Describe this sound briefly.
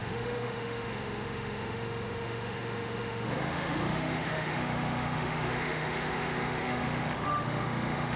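Small engines of compressed earth block machines starting up and running.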